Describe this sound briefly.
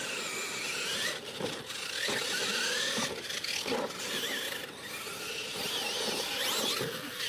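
Radio-controlled monster trucks racing on a dirt track: their motors and gears whine, rising and falling in pitch as the throttle is worked, over the hiss of tyres on loose dirt.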